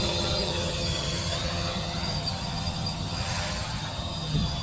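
Electric quadcopter's four motors and carbon-fibre propellers droning steadily in flight. The pitch wavers slightly as the throttle shifts.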